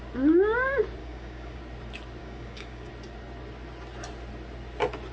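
A woman's closed-mouth "mmm" of enjoyment while chewing, rising in pitch, about half a second in. Faint mouth clicks from chewing follow, then a sharp plastic clack from the black plastic food container near the end.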